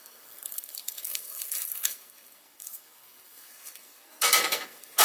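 Soft, thick Mysore pak mixture of ghee, besan and sugar syrup being scraped out of a nonstick pan into a glass dish: faint sliding and scraping at first, then two louder scrapes of the pan near the end.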